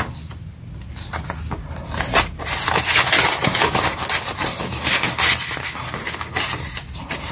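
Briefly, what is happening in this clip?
Paper banknotes and a clear plastic binder pouch rustling and crinkling in irregular bursts as bills are slid into the pouch and the pouch is pressed flat.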